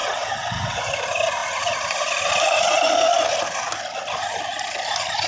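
Force RC Outbreak 4WD electric RC monster truck driving over dirt: a motor and gear whine with tyre scrape and rattle, swelling louder about two and a half seconds in and then easing off. It is running on its stock nickel-metal hydride pack near the end of its charge, with its speed already dropping.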